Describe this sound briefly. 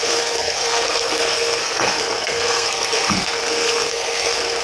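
Sliced potatoes and onions sizzling and crackling in hot oil in a non-stick wok, starting as they go into the pan.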